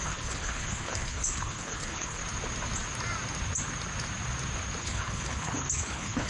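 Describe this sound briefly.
Steady rain falling.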